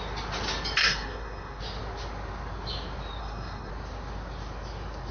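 A single sharp clack, something hard knocking, about a second in, ringing briefly. A few faint short ticks come and go over quiet kitchen background.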